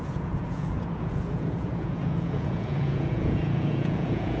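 Airbus A319 jet engines running as the airliner rolls along the runway after landing. There is a steady low hum, and the sound grows louder from about halfway through as the aircraft turns toward the listener.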